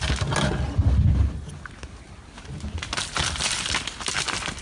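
Dry leaves and twigs crackling and snapping under animals' feet moving through dry undergrowth, in irregular clusters of sharp snaps with a brief low rumble about a second in.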